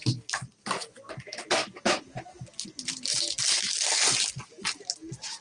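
Wrapper of a sealed football trading-card pack being torn open and crinkled by hand: a series of sharp tearing and crinkling rips, loudest about three and a half to four and a half seconds in.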